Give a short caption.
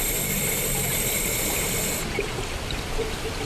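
Scuba diver breathing through a regulator underwater.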